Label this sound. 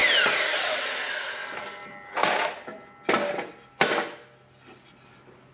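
miter saw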